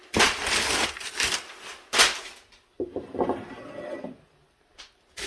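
Crinkling and rustling of brown kraft packing paper and cardboard box flaps being pushed aside by hand, in several irregular stretches, with a ceramic mug set down on a wooden table about halfway through.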